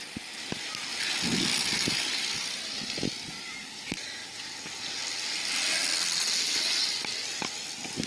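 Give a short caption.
Racing bicycles passing close on asphalt.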